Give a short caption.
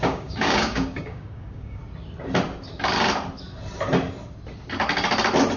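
Cold Harley-Davidson Panhead V-twin being kick-started: a series of about five kicks, each a short burst of cranking clatter and hiss.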